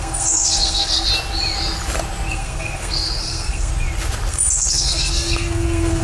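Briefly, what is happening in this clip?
Wild birds singing faintly.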